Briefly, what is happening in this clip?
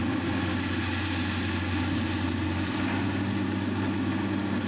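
Diesel engine of a Demag H95 hydraulic excavator running steadily under load through a digging and loading cycle.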